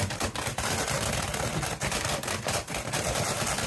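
A bag of plain potato crisps shaken hard by hand to coat them in seasoning powder: the crisps rattle and the bag rustles in a fast, continuous clatter.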